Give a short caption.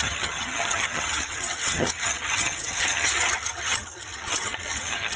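Cardboard jigsaw puzzle pieces rustling and clicking as hands push and sift through loose piles of them on a tabletop.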